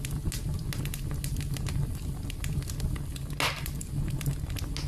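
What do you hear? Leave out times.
Wood fire crackling.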